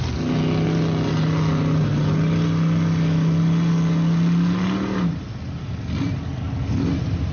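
Lifted mud truck's engine revving hard and held at high revs as it churns through deep mud, its pitch creeping slowly up, then dropping off suddenly about five seconds in. Quieter engine and mud noise follow.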